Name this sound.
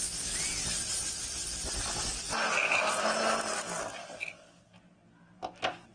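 hand mixer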